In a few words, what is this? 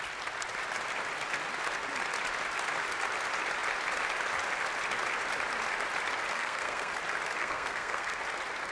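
applause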